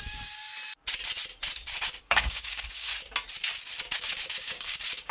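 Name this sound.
angle grinder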